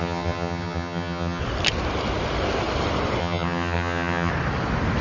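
Steady rush of a fast river current mixed with highway traffic noise, with some wind on the microphone. A single sharp click sounds about two seconds in.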